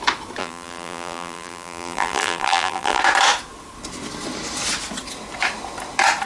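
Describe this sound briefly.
Two AA batteries being fitted into the plastic battery compartment of a weather station's display unit: scattered clicks and knocks.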